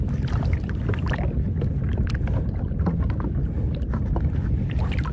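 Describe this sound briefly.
Choppy sea water lapping and splashing close around a wading angler: irregular small splashes over a steady low rumble.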